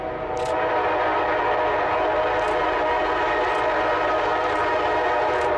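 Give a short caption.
Diesel locomotive air horn sounding the grade-crossing pattern of two long blasts, a short one and a final long one, as the train approaches; the pitch slides down on the last blast as the lead locomotive passes. A low diesel engine rumble and wheels on the rails run underneath.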